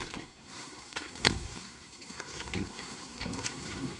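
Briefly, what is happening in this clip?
Pickaxes striking and breaking up a packed-earth roof, sharp knocks and dull thuds at an irregular pace, several swings overlapping.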